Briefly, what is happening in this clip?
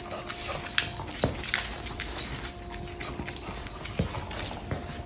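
A dog's claws clicking and tapping faintly and irregularly on a hardwood floor as it moves about searching, over a faint steady hum.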